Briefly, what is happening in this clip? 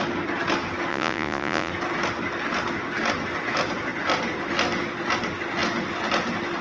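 Horizontal milling machine running as it mills slots into a gear blank.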